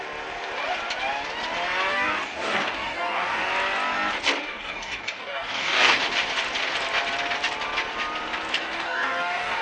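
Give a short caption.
A rally car's engine heard from inside the cabin as it races up a hillclimb course. Its pitch climbs again and again through the gears and drops back at each change, with several short loud bursts along the way.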